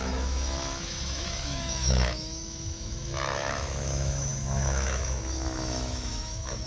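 Mikado Logo 700 electric radio-controlled helicopter in flight: a high motor and gear whine over the rotor noise, rising and falling in pitch as it manoeuvres. There is a brief loud swell about two seconds in.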